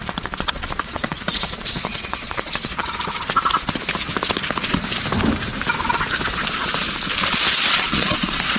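Deer hooves clicking on hard ground as the deer walk: many small irregular clicks, with two louder knocks near the end.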